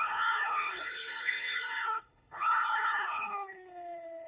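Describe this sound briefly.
Two cats, a tabby and a calico, yowling at each other in a face-off: about five long, wavering caterwauls with short breaks between them. It is the threatening yowling of a territorial standoff that can turn into a fight.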